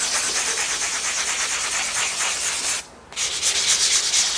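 Diamond sanding pad rubbed in rapid strokes over the rough unglazed foot of a glaze-fired porcelain vase, taking off the little burrs left by the kiln shelf. The rubbing pauses briefly about three seconds in, then starts again.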